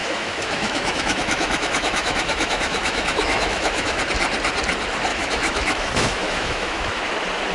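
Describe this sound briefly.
A small hand saw cutting through a green grand fir pole about an inch and a half thick, in quick, steady back-and-forth strokes.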